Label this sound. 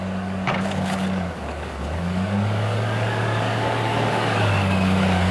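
wheel loader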